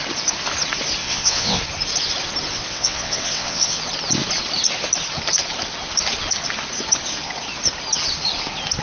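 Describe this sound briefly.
Wild bush ambience: birds call again and again with short, high chirps, over occasional low grunts from a grazing Cape buffalo herd.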